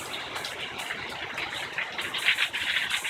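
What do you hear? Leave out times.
Heavy rain pouring down in a steady dense hiss, with water streaming off the edge of a balcony overhead.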